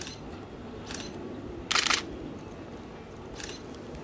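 Camera shutters clicking about four times, the loudest a short rattling burst about two seconds in. Under them is the low steady rumble of the slowly approaching Tobu 10030-series electric train.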